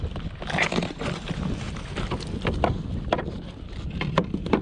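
Wind buffeting the microphone over a plastic kayak, with a string of sharp knocks and taps as a landing net holding a freshly caught fish is brought in over the hull.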